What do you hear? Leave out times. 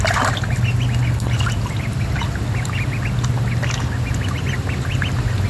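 Ducks quacking: short calls scattered throughout.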